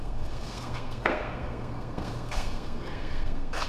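Three short knocks, about one every second and a quarter, over a steady low hum.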